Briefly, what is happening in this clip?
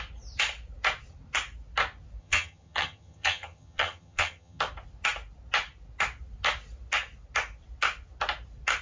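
Wooden kendama ball clacking on the wooden cups as it is tossed and caught.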